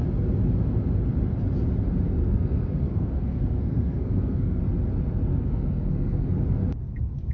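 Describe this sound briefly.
Car on the highway, with loud road and wind rumble.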